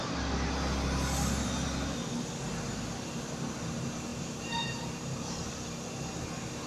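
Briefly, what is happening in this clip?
SDLG LG938L wheel loader's diesel engine running under load as it lifts and tips a bucket of sand into a hopper.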